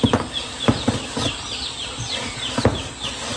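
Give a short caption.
A brood of newly hatched chicks peeping continuously, a dense chorus of short high cheeps.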